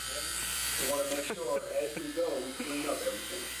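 Oster Fast Feed hair clipper running with a steady buzz, with voices talking and laughing over it for most of the stretch.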